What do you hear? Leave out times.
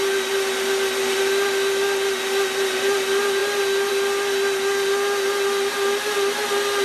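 Countertop blender blending sunflower seeds and water into a creamy sauce.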